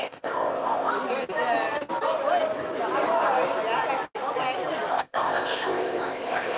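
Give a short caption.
Several people chatting at once in the stands of an indoor ice rink, their voices overlapping.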